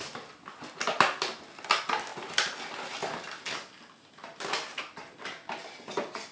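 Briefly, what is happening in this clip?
Handling of plastic bath toys and their cardboard packaging over a stainless steel tray of gooey slime water: a string of sharp clicks and knocks.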